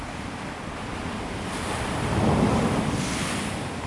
南田村, Daren Township - Sound of the waves
Sound of the waves, In the circular stone shore, The weather is very hot
Zoom H2n MS +XY